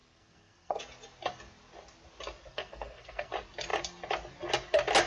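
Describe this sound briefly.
Irregular clicks and knocks of handling as the photo-rifle's metal stock and its leather strap are worked loose from the fitted aluminium carrying case, knocking against the case.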